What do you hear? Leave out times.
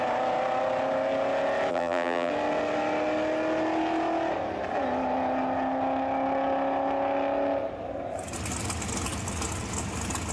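Pontiac Firebird Trans Am V8 and a pickup truck engine held at steady revs at the starting line.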